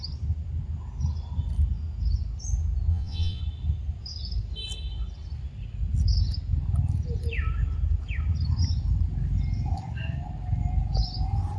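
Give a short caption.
Wild birds chirping and calling in short high notes, with a few falling whistles, over a steady low rumble.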